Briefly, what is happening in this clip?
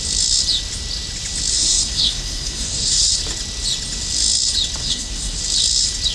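A calling insect.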